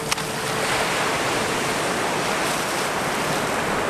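Ocean surf washing up the beach: a loud, even rush of water that builds about a second in and holds steady, with a single short knock just before it.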